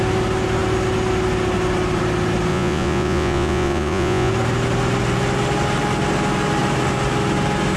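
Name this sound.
diesel engine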